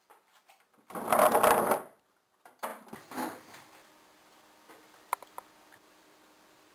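A wooden chair scraped across a hardwood floor for about a second. Softer shuffling and scuffing follow as someone sits down, then a few light clicks.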